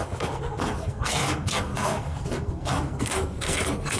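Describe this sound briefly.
Steel trowel scraping and slapping wet cement mortar onto the top of a concrete block wall, in many short strokes.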